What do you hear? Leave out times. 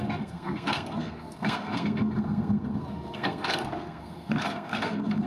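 Hitachi hydraulic excavator's diesel engine running under load as the bucket digs.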